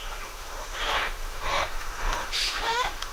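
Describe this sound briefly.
Several blue-fronted amazon parrots calling: short calls repeated at irregular intervals.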